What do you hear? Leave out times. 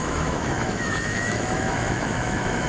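Brushless electric motor and propeller of an E-Flite Timber RC plane whining, heard from a camera on the plane's belly, with heavy air noise over the microphone. The whine's pitch rises and falls several times with throttle changes.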